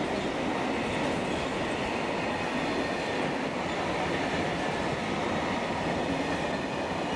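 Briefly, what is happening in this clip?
A freight train's covered sliding-wall box wagons rolling past, their wheels rumbling and clacking steadily on the rails, with a faint steady high squeal from the wheels.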